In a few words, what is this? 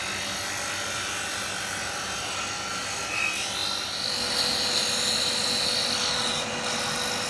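disc sander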